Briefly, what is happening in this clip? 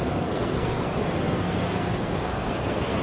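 Motor yacht cruising through the inlet: steady wash of water and waves off the hull with the low hum of its engines, and wind buffeting the microphone.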